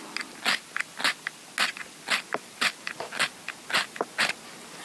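A metal striker scraping down a fire-starting rod into a tinder bundle. It makes about a dozen short, sharp scrapes, roughly two a second, that stop about four seconds in.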